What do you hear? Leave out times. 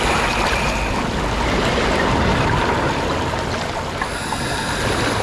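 Underwater recording beside a scuba diver.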